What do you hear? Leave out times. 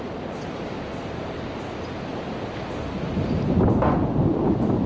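Hammer driving nails into wooden board siding.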